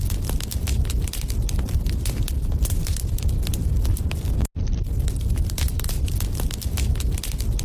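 Wood fire crackling in a fireplace: irregular sharp snaps and pops over a low steady rumble, with a momentary dropout in the sound about halfway through.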